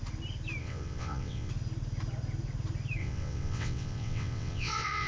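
A few faint chirps over a steady low hum, then near the end a loud, wavering call from a farm animal begins.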